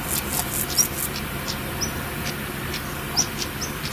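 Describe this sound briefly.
Insects chirping in grassland.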